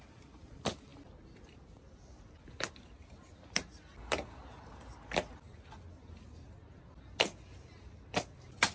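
Honour guards' changing-of-the-guard drill on cobblestones: about nine sharp, separate knocks of boot heels stamping and rifles being handled, spaced unevenly roughly a second apart, over a low hum of the watching crowd.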